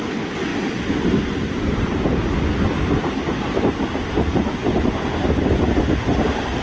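Rough sea surf, stirred up by an approaching typhoon, breaking continuously on the shore, with strong wind buffeting the microphone in a steady low rumble.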